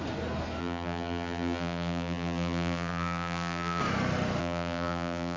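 A motor vehicle passing by, growing louder to a peak about three and a half seconds in and then fading, with a whine that rises and falls in pitch across the pass.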